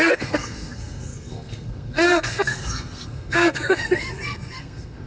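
Small white puppy whining and yowling at close range in short cries that rise and fall in pitch, in three bouts about half a second, two and three and a half seconds in.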